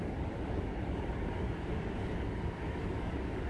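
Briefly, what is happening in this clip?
Keikyu 1500-series electric train (Mitsubishi GTO-VVVF) running along the line, heard inside the passenger car: a steady, loud rumble of wheels on rail and car body noise.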